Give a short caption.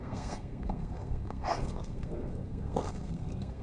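Close-miked eating: bites into pieces of curried pork and a green chili, with chewing and irregular crisp crunches, over a steady low hum.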